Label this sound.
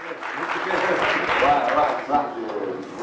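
applause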